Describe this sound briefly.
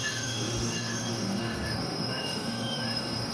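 Amtrak Amfleet passenger cars rolling slowly past a station platform, their steel wheels squealing with several high-pitched tones over the rumble of the train.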